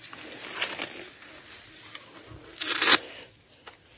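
Dry grass and brush rustling and crunching as they are pushed aside and handled, in a few short bursts, the loudest about three seconds in.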